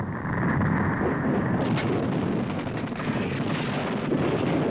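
Loud, continuous rumbling roar of battle noise, turning harsher and brighter about two seconds in.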